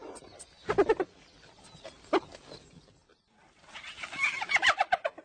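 Spotted hyena calling: a few short pitched calls spaced out in the first half, then a quick run of rapid calls from about four seconds in.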